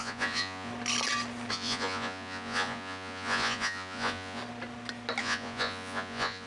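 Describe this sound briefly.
Sheet-metal motorcycle fender being rolled back and forth through a Harbor Freight English wheel fitted with a 2-inch lower anvil wheel, rolling out a peak: irregular light metallic clinks and scrapes as the panel shifts between the wheels. A steady low hum runs underneath.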